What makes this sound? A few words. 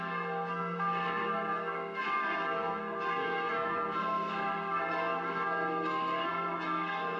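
church bell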